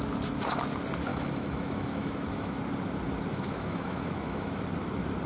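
BMW SUV rolling to a stop on gravel: tyres crunching and popping stones in the first second or so, then its engine running with a low, steady rumble.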